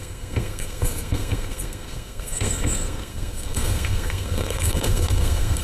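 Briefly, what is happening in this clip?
Newborn puppies suckling at their mother: faint, irregular wet smacking and clicking from many small mouths, with two brief high peeps.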